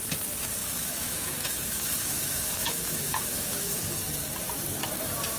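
Beef slices and raw shrimp sizzling steadily on a table-top grill grate over hot coals, with a few short clicks of metal tongs on the grate, the loudest two about two and a half seconds in.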